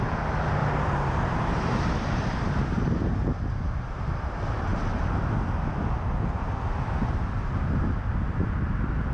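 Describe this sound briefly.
Wind rushing over the microphone of a moving bicycle, with road traffic passing alongside.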